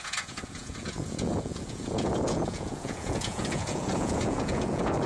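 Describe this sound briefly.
Wind buffeting the microphone over a tractor and manure spreader working some way off across a field.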